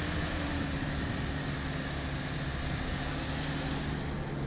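Daihatsu Feroza 4x4 engine idling steadily, an even low hum.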